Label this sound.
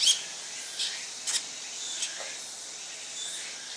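birds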